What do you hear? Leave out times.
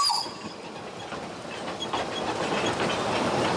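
Steam locomotive whistle sounding a series of long blasts.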